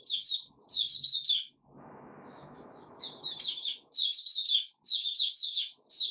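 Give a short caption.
Caged white-eye (puteh) singing.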